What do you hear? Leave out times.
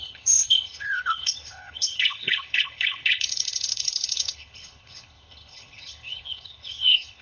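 Common nightingale singing: a varied run of whistled notes, quick repeated note series and fast stuttering trills, broken by four loud, dense rattling passages.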